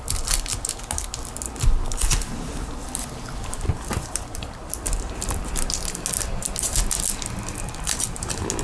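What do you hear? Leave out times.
Clear plastic shrink-wrap being torn and peeled off a cardboard jigsaw puzzle box, crinkling and crackling irregularly.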